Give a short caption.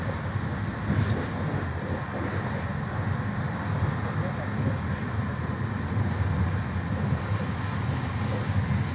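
Passenger train running at speed, heard from inside the coach: a steady low rumble of wheels on rail.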